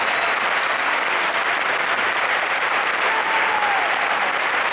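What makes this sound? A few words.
crowd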